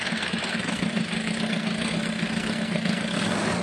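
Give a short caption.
Mitsubishi Canter's 4DR7 four-cylinder diesel engine idling with a steady, even beat, freshly overhauled and just started.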